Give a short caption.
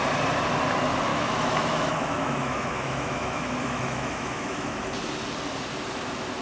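Fire engine's diesel engine running as it pulls away on a rain-wet street, with tyre hiss from traffic on the wet road.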